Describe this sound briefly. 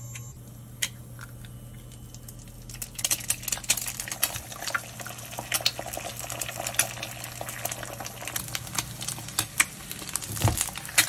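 Eggs frying in hot oil in a nonstick wok.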